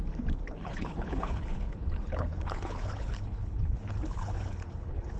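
Kayak paddle strokes: the double-bladed paddle dipping and splashing in calm water, with drips, over a steady low rumble. The strongest splash comes about four seconds in.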